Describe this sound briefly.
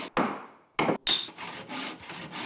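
Hand tools cutting wood.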